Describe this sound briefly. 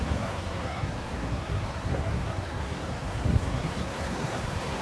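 Large waves on Lake Michigan breaking and washing up a sandy beach in a steady rush.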